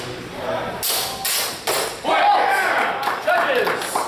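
Longsword exchange: about four sharp strikes of the swords in quick succession in the first two seconds, followed by a raised voice calling out.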